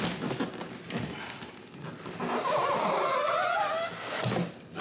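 A cardboard box being opened by hand: rustling and scraping of cardboard, a wavering squeak of packaging rubbing in the middle, and one sharp knock near the end.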